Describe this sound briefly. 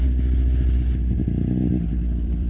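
Motorcycle engine running at high revs, its pitch easing down.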